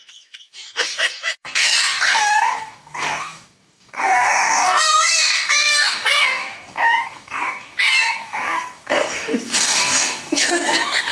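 Puppies yipping, barking and whining in a string of short, high calls.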